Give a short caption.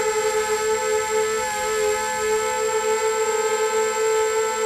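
Quadcopter's electric motors and propellers whining steadily, close up from its onboard camera.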